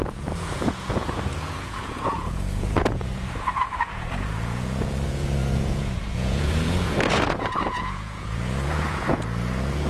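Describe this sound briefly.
A car engine driven hard, its pitch repeatedly climbing as it revs and dropping back at each lift or gear change, with short tyre squeals several times as the car is thrown through tight turns.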